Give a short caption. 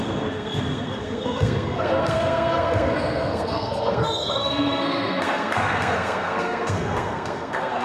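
Basketball bouncing on a wooden sports-hall floor during play, with players' voices echoing in the hall.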